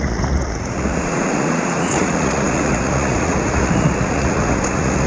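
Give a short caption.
River rapids rushing steadily, whitewater pouring over and around rocks.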